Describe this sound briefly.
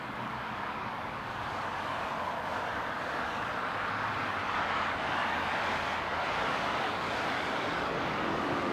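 Jet airliner engine noise at a runway. First comes a low rumble with wind on the microphone as a Boeing 767 freighter rolls on a wet runway.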